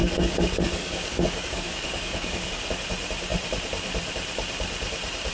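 Yellow colored pencil scribbling hard back and forth on paper, about five strokes a second. After about a second it drops to one last stroke, then faint hiss.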